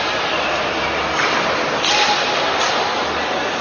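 Table tennis ball clicking off the paddles and the table during a rally: a few sharp clicks, one at the start and two close together about one and a half seconds in, over a steady hiss.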